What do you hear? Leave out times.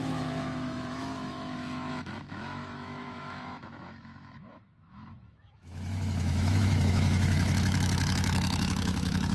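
Mud-racing vehicle engine revving, its pitch rising and falling.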